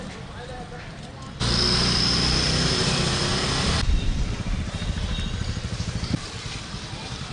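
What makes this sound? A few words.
motor vehicle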